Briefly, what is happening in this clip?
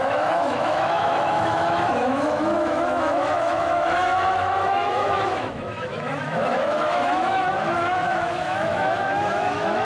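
Several speedway sidecar outfits racing, their motorcycle engines revving hard up and down as they power around the track.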